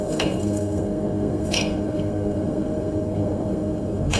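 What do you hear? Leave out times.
Three faint, sharp clicks of a table knife against a ceramic plate while cutting through a soft cocoa-dusted sponge cake, over a faint steady hum.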